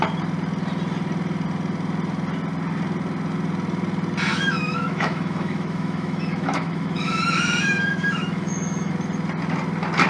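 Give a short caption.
Micro excavator's small diesel engine running steadily under load as the bucket digs soil and turf.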